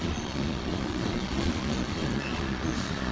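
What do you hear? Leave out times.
Freight train of boxcars and refrigerated cars rolling past, a steady low rumble of steel wheels on rail.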